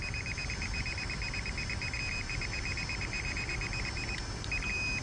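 SJRC Z5 drone remote controller beeping rapidly and evenly, about six short high beeps a second, as it keeps doing the whole time video is being recorded. The beeping stops near the end and one longer beep follows.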